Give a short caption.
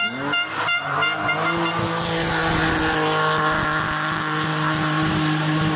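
Rally car engine at high revs passing close on the stage, holding a steady pitch.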